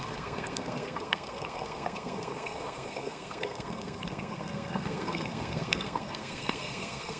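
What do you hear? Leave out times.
Underwater sound on a scuba dive.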